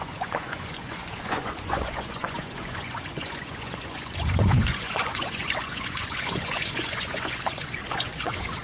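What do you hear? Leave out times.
Shallow river water trickling among stones.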